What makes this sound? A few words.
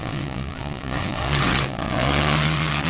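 motorcycle engine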